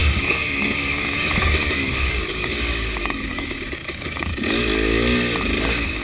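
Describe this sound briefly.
KTM 300 two-stroke enduro motorcycle riding trail, the engine revving up and falling back over and over as the throttle is worked, about a dozen rising pitch sweeps in all.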